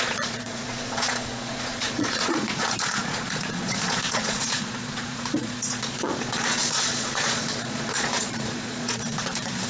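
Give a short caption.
A metal spoon clicking and scraping against glass, with the crinkle of a plastic pouch of powdered juice mix being opened and spooned from. A steady low hum runs underneath.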